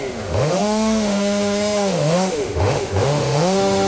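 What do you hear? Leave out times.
Gas chainsaw bucking a log: the engine revs up to full speed and sags in pitch as the chain bites into the wood, over several cuts in a row.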